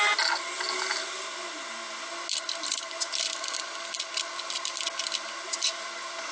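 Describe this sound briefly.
Handling sounds of a robot vacuum being cleaned: scattered plastic clicks and knocks as its brush and covers are taken out and put back, over a steady hum.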